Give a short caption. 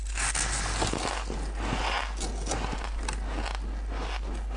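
Frost-covered ice being bitten and crunched up close to a clip-on microphone.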